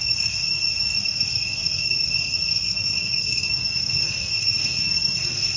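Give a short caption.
Insects droning in a steady, unbroken high-pitched chorus, with a low rumble of noise underneath.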